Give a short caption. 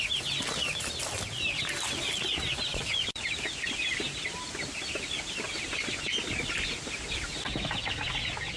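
A flock of young chickens peeping.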